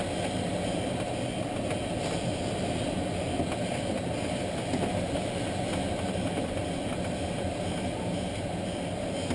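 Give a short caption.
Steady rush of air over the canopy of a motorless Schweizer 1-34 sailplane gliding low on final approach: a dense, even low rumble with no engine.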